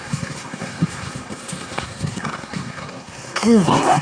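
Horse's hooves beating irregularly on the ground as a hunt horse and rider go past, with a loud call with a bending pitch near the end.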